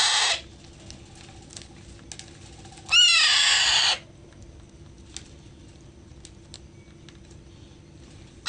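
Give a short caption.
Parrot chick giving loud, harsh begging screeches while being hand-fed with a spoon.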